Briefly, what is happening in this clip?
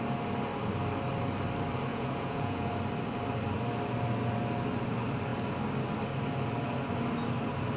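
Steady whoosh of an elevator cab's ventilation fan.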